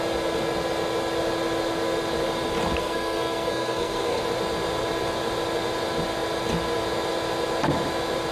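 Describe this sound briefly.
A small electric motor running with a steady hum at one unchanging pitch.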